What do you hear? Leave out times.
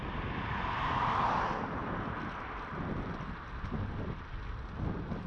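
Wind buffeting the microphone of a camera riding on a moving bicycle: a constant low rumble.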